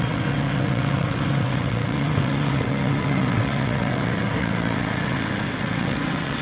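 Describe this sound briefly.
Walk-behind snowblower's engine running steadily at an even speed, a low continuous hum heard through a window.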